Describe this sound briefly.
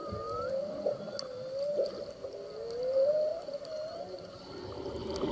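Whale calls.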